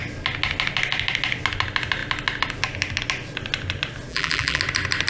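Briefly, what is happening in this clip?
Typing test on an Ozma60, a top-mount aluminium 60% mechanical keyboard fitted with GMK white-on-black keycaps: runs of fast key clacks broken by short pauses.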